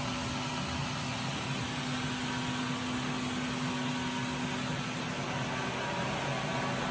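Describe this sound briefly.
Battery-powered Tennant T600 walk-behind floor scrubber running as it scrubs a running track: a steady motor hum with a held low tone, its mix changing abruptly a few times.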